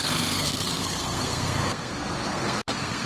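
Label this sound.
road traffic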